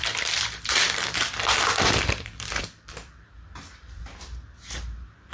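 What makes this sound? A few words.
card pack wrapper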